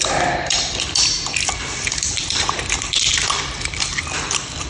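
A person biting and chewing food close to the microphone: many irregular, sharp, crunchy clicks, a few louder ones standing out.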